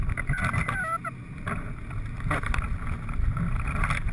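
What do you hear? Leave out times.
Car driving over snow-packed road.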